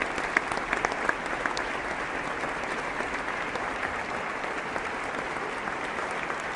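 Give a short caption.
Crowd applauding steadily: a dense, even clatter of many hands clapping, with a few louder single claps standing out now and then.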